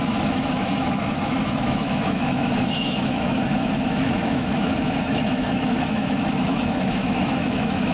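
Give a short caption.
Dal vadas deep-frying in a large iron kadai of hot oil, sizzling under a steady low roar that does not let up.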